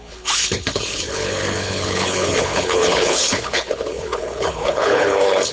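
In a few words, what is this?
spinning top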